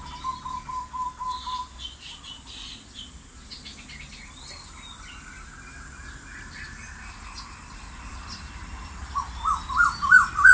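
Birds calling: a short run of quick, even notes near the start and a few higher chirps, then, near the end, a louder series of quick notes that climb steadily in pitch.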